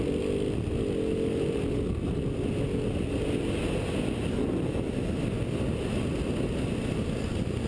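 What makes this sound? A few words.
motorcycle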